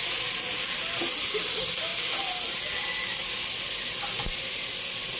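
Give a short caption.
Beef and tripe pieces sizzling in hot oil in a stainless steel pot, sautéed and stirred with a spatula.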